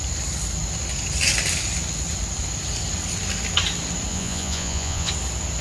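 Forest ambience: a steady high insect drone over a low rumble, with a few brief high chirps scattered through it.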